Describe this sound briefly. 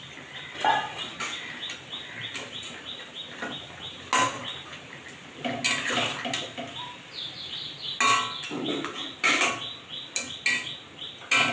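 Spatula scraping and clinking against a steel kadai while stirring chunks of fried fish and potato in a curry.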